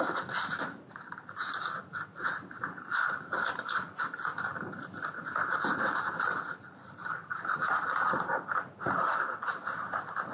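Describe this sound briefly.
A sheet of paper being folded into a ribbed accordion fold: paper rustling and fingers scraping along the creases to press them flat, in three stretches broken by short pauses.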